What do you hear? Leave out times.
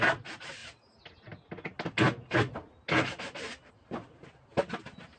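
Wooden boards being pried and pulled off a stall wall by hand. Repeated knocks, creaks and scrapes of wood come at irregular intervals, some sharp and loud.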